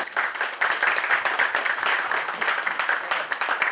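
Applause: a roomful of people clapping their hands, breaking out suddenly and keeping up steadily.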